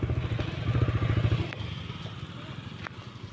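Small motorcycle engine running with a rapid, even low putter that fades about halfway through as the bike moves off; two faint clicks follow.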